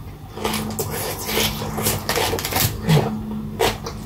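A person chewing a mouthful of food with the mouth closed, close to the microphone: a string of short wet mouth clicks and smacks, several of them sharp.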